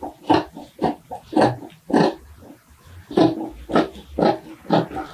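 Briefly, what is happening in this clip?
Large fabric scissors cutting through a paper pattern laid on doubled fabric: snip after snip.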